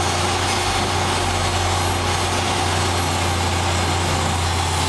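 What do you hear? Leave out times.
Table saw running steadily as a long strip of wood is ripped lengthwise into a thin batten. A low motor hum sits under the continuous noise of the blade cutting.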